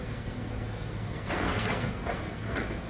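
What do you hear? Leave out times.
Tracked excavator's diesel engine running steadily, with a dozen or so sharp crashes and cracks of splintering wood and falling debris as it tears into the house.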